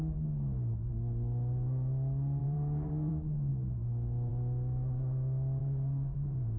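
Honda Civic Si four-cylinder engine heard from inside the cabin while driving. Its note climbs slowly and then drops away three times, about every three seconds.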